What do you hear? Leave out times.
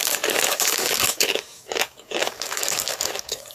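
Crunchy fried corn sticks (Churritos) being chewed close to the microphone. The crunching comes in irregular clusters with short quiet gaps between them.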